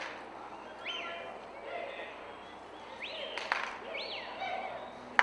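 Several short, high whistled chirps that rise quickly, hold and slide back down, with a few sharp knocks, the loudest near the end.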